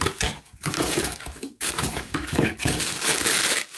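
Tissue paper crinkling and rustling as a package is unwrapped by hand, in irregular spells with two short pauses.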